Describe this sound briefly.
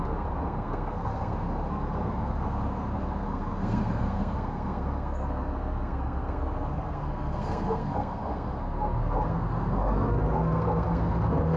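A 5-ton 6x6 military truck's diesel engine (1991 BMY M925A2), heard from inside the cab, runs steadily at a low idle.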